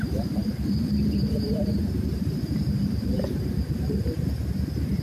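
A steady, loud low rumble, with a continuous high, thin insect drone of crickets above it.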